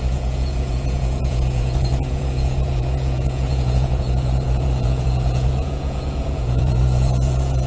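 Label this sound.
diesel engine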